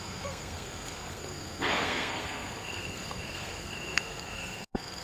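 Forest insects chirping in a steady high drone, with a pulsing, repeated chirp joining about halfway. A short rustling noise about two seconds in is the loudest sound, and the sound drops out for an instant near the end.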